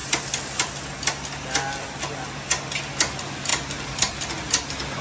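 Hydraulic shop press's pump running with a steady low hum and a sharp regular click about twice a second.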